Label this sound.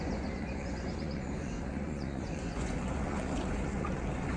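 boat engine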